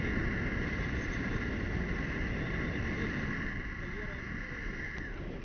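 Wind rushing over the camera microphone in flight under a tandem paraglider: a dense, steady low rumble with a steady high whistle over it.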